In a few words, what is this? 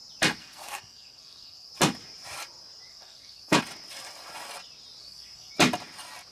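tool strikes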